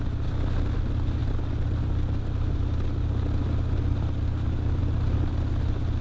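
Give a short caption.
Harley-Davidson Dyna's V-twin engine running steadily as the motorcycle cruises at an even speed, with a constant rush of noise over it.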